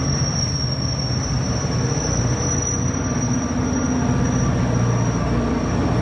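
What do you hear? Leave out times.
Union Pacific diesel locomotives, the train's rear distributed-power units, passing with their engines running over the rumble of wheels on rail, with a steady high-pitched squeal.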